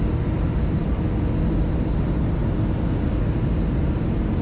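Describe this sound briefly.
Steady cabin noise of a jet airliner with wing-mounted turbofan engines, heard from a window seat as the plane descends on approach. A deep, even rumble carries a faint steady hum throughout.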